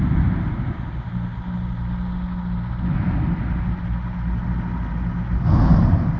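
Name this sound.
airship burner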